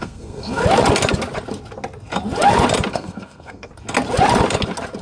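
Poulan Pro push mower's engine being pull-started by its recoil rope, three pulls each cranking it with a brief rising-then-falling whirr, about a second and a half apart. The engine turns over but never fires: it will not start.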